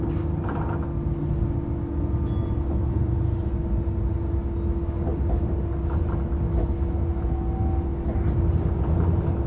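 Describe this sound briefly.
Inside a Hitachi-built Tokyo Monorail Series 1000 car with resistor control, running along the line: a steady hum with a held mid-pitched whine and a low rumble.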